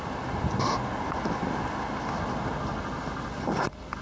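Handling noise from a handheld camera moving around a car interior: a steady low rumble with a few small clicks and rustles, then one sharp, louder knock just before the end.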